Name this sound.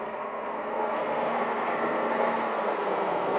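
bus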